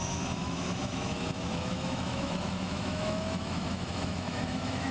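Bell 206 JetRanger's Allison 250 turboshaft spooling up during engine start, a whine rising steadily in pitch over a constant low rumble as N1 climbs with the starter still engaged.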